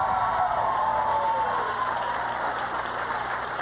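Studio audience applauding, with some cheering voices that fade out about two seconds in.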